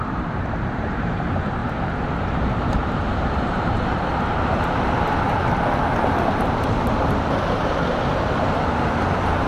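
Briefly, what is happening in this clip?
Road traffic noise from passing cars and trucks.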